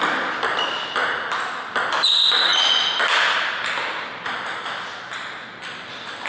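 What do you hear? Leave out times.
Table-tennis ball clicking back and forth between paddles and table in quick rallies, each hit with a short bright ping, with short pauses between points.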